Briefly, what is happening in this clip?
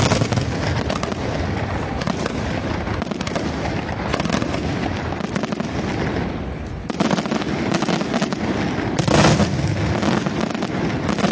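Fireworks display going off without a break: a dense stream of rapid pops and bangs from bursting shells.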